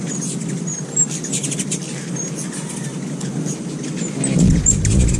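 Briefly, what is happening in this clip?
Ruby-throated hummingbirds at feeders: many tiny, high chip and twitter calls scattered throughout, with the buzz and flutter of wings as birds hover and chase.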